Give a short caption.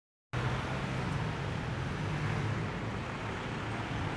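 Road traffic: cars running past on a street, with steady engine and tyre noise.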